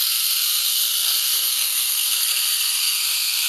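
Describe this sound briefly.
Compressed air hissing out steadily.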